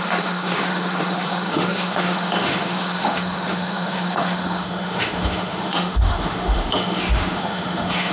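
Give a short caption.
Paella broth simmering and bubbling in a wide paella pan while a wooden spoon stirs through it, scraping and tapping the pan now and then. A steady low hum runs underneath.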